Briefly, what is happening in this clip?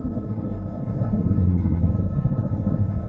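Motorcycle engine running.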